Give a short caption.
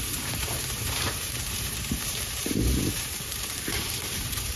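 Chicken drumsticks sizzling on the grate over hot charcoal.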